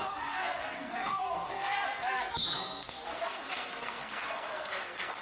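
Spectators and coaches calling out in a gym during a wrestling bout, mixed with thuds from the wrestlers on the mat. A short, high squeak comes about halfway through.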